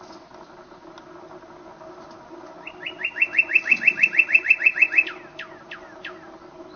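Male northern cardinal singing: a fast run of about fifteen short down-slurred notes, about six a second, starting about halfway through and lasting a little over two seconds, then a few fainter notes trailing off. A faint steady low hum lies underneath.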